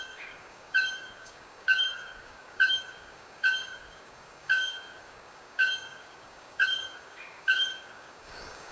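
Bare-throated bellbird (araponga) calling: a single short ringing note repeated about once a second, nine times, over steady forest background noise. The calls stop near the end, followed by a burst of noise.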